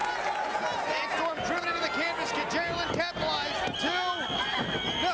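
Wrestling arena crowd yelling and cheering over a pinfall, with the referee's hand slapping the ring canvas for the count.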